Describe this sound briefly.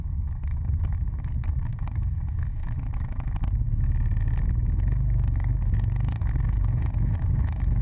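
ATV engine running as the quad rides a rough dirt trail, its drone rising and falling a little with the throttle, with frequent knocks and rattles from the rack and frame over bumps.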